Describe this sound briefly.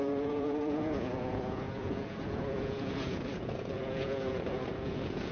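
Rally cars at speed, engines revving up and down through gear changes.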